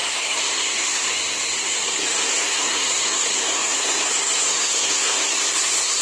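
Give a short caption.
Road traffic passing.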